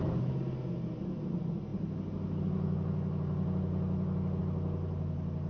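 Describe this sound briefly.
Jaguar XFR's supercharged V8.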